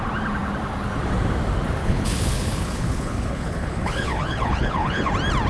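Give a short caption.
Siren in a fast yelp.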